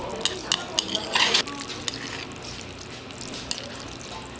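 Metal chopsticks clicking against a plate while mixing jajangmyeon noodles through their black bean sauce. A quick run of clicks comes in the first second and a half, then quieter stirring with an occasional tick.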